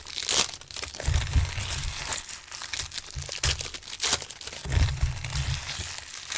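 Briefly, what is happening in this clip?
Foil wrappers of baseball card packs crinkling and tearing as the packs are ripped open and the cards handled.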